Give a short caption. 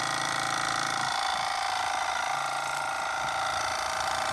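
SteamCo STC-01 model steam engine running steadily under steam: an even, continuous mechanical whir with hiss above it.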